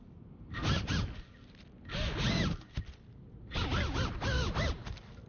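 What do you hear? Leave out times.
FPV drone's electric motors spun up in four short throttle bursts, each a whine that rises and falls with a rush of propeller noise, while the drone is caught in dense undergrowth trying to pull free.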